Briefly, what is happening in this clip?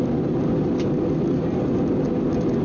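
Steady in-cabin drone of an Airbus A320-214 in flight: CFM56-5B engine and airflow noise with a faint steady hum on top, even and unchanging.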